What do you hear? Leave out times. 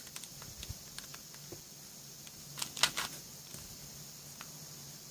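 Plastic layers of a hand-turned 4-layer Super Square twisty puzzle clicking as they are twisted.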